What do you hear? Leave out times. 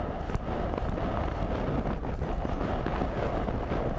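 Heavy wind buffeting a helmet-mounted camera's microphone at the gallop, with the horse's galloping hoofbeats thudding under it.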